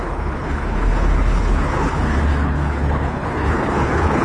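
A motor vehicle's engine running close by with road noise: a steady low rumble that swells slightly about a second in.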